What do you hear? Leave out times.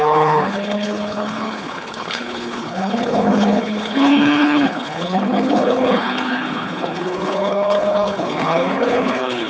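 A herd of cattle mooing almost without pause, many calls overlapping one after another, each rising and falling in pitch.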